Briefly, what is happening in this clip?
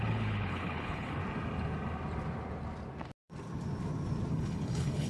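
A 1999 BMW Z3's engine pulling the car along on a road test, heard from inside the cabin. Its pitch rises and falls as the car accelerates and shifts.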